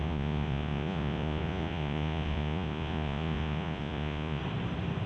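Steady rumble of an Alsthom diesel-electric locomotive with an MTU engine, running as the train pulls away down the line.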